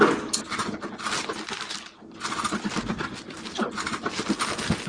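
A dog eating from its food, a faint run of irregular small crunches and clicks.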